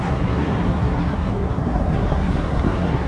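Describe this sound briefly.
A motorboat's outboard engine running at low speed, under wind buffeting the microphone and water noise.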